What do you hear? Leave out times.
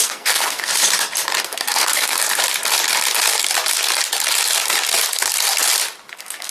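Thin plastic bags crinkling as they are cut open with scissors and shaken out, with small plastic building bricks clicking and clattering onto a porcelain plate.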